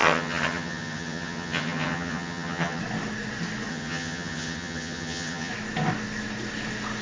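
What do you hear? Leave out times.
A steady electrical-sounding hum with two held tones over a faint hiss.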